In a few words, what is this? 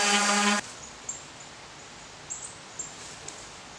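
orbital sander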